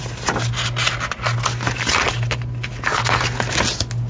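Paper planner inserts rustling and sliding as they are handled and turned on the binder rings, faint and scattered, with a sharper click near the end.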